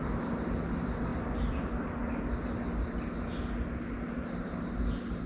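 Steady outdoor ambience: a constant low hum over a rumble, with faint steady high-pitched tones above it.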